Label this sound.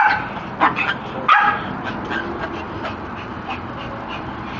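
dog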